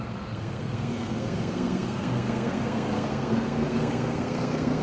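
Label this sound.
engine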